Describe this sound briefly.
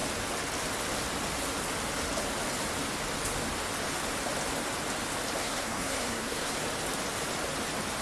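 Steady rain: an even hiss with the odd single drop landing a little louder.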